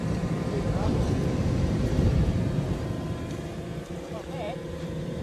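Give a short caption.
Wind buffeting the microphone over the steady hum of a quadcopter fishing drone's propellers.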